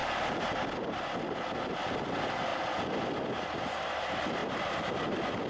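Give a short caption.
Heavy vehicle engines running as airport crash tenders and military trucks drive past in a column, a steady loud rumble mixed with wind on the microphone.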